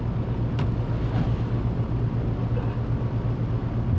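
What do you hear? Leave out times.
A vehicle engine idling steadily, with a few sharp knocks as the hot tub's cabinet is shoved across the rocks.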